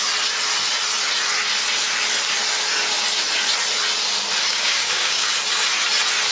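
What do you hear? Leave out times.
Vacuum cleaner switched on.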